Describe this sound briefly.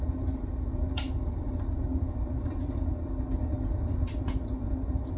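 Wood fire burning in a homemade wood stove's firebox.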